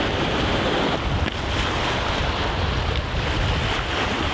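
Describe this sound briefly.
Sea surf washing against a rocky shore, a steady rush with some wind on the microphone.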